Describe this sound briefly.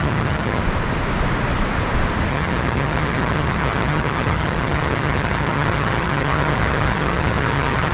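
Steady rushing of a fast-flowing river through rapids.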